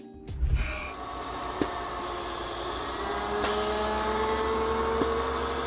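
A vehicle engine running steadily with a low rumble, its pitch rising slowly.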